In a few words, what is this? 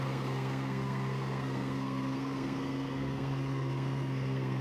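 truck engine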